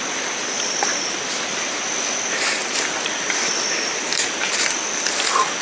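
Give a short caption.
Steady high drone of forest insects in two thin, unchanging tones. A few soft rustles come from cloth and gear being handled.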